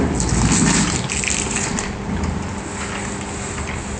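Candy wrappers crinkling faintly as they are handled, mostly in the first two seconds, after a brief low sound at the very start.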